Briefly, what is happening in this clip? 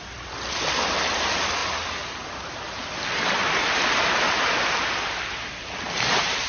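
Surf washing up on a sandy beach, rising and falling as several waves run in and draw back.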